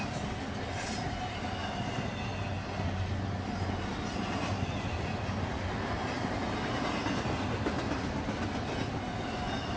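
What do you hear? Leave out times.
BNSF freight train rolling past, a steady loud rumble with wheels clicking over the rail joints.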